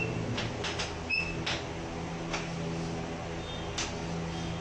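Chalk on a chalkboard while writing: a series of sharp taps and scratches as the words are formed, with a few brief high squeaks, the loudest tap about one and a half seconds in. A steady low hum runs underneath.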